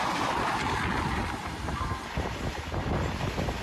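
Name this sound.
train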